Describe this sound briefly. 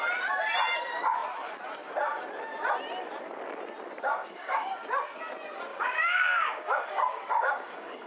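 A small dog barking and yipping again and again while it runs an agility course, with a person's short called commands mixed in.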